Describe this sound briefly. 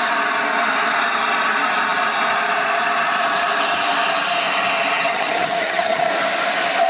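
Steam locomotive 60163 Tornado, an LNER Peppercorn A1 Pacific, hissing steam steadily.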